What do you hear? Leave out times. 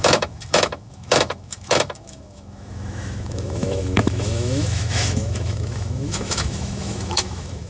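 Honda TRX250 ATV engine being started.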